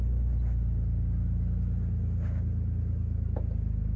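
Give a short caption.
Short-wheelbase Jeep TJ engine running at low revs while crawling up a steep rock ledge.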